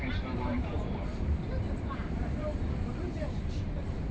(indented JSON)
{
  "title": "Hongkou District, Shanghai - Line 10 (Shanghai Metro)",
  "date": "2013-11-25 13:03:00",
  "description": "from Siping Road station to Hailun Road station, Binaural recording, Zoom H6+ Soundman OKM II",
  "latitude": "31.26",
  "longitude": "121.49",
  "altitude": "16",
  "timezone": "Asia/Shanghai"
}